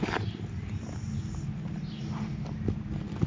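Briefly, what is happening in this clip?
Hand digging through damp leaf-based worm bedding: the crumbly compost rustles and crackles.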